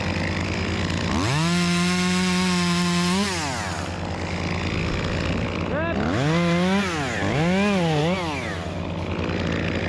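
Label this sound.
chainsaw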